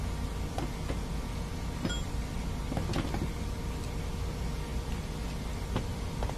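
Steady drone of running machinery with a faint constant hum. Over it come scattered sharp metallic clicks and knocks, the densest a little after the middle, as a wrench works the screw of a gear puller drawing a bearing off an electric motor's shaft.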